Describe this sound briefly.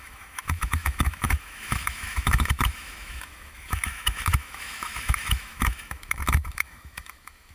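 Snowboard sliding and carving over snow: a scraping hiss that swells and fades with the turns, broken by many irregular knocks and thumps as the board chatters over bumps, with wind rumbling on the GoPro's microphone.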